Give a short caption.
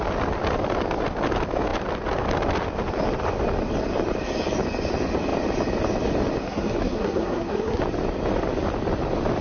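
Steady running noise of a JR 185 series electric train travelling at speed.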